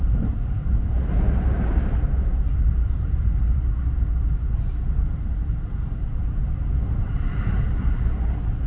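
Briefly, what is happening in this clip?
Train running, heard from inside the passenger carriage: a steady low noise of the wheels on the rails.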